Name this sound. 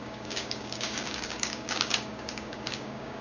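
plastic bag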